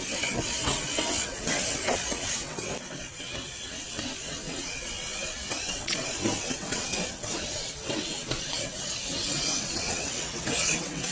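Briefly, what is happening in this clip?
Small 1/12-scale MN-91 RC rock crawler's electric motor and gearbox whirring as it crawls over rocks, with a scattering of clicks and ticks from the drivetrain and from tyres on stone.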